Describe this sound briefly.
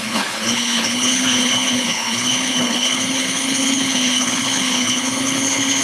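Black & Decker FusionBlade blender motor running loud and steady.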